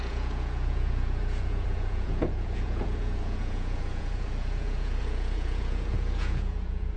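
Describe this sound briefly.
Cadillac ATS 2.0T's turbocharged four-cylinder engine, fitted with a ZZPerformance cold air intake and throttle body, idling steadily about a minute after a cold start.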